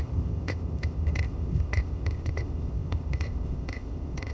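Car driving, heard from inside the cabin: a steady low rumble of road and engine noise, with light irregular clicking rattles about every half second.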